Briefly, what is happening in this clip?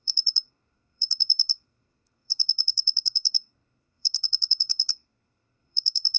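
Loxoblemmus doenitzi, the angular-headed field cricket, singing at 29 °C.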